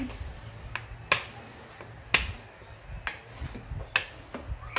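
Rolling pin worked back and forth over bread dough on a silicone baking mat, giving a series of sharp clicks and knocks, the two loudest about a second apart.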